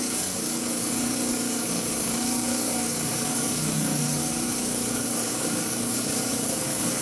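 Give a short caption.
Lortone TS-10 10-inch lapidary trim saw running steadily, its blade grinding through a large block of soft Brazilian serpentine, with a constant motor hum under the cutting noise.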